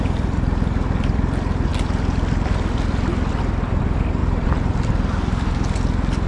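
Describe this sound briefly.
Steady low hum with wind and water noise aboard a small fishing boat on a river.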